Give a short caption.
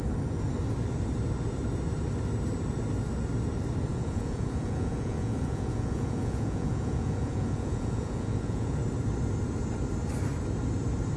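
Steady in-flight cabin noise of a Boeing 737 MAX 9 on its arrival descent, heard beside the wing: the low rumble of airflow and the CFM LEAP-1B turbofan engines. Faint steady whines sit above the rumble, and a faint higher tone comes and goes a few times.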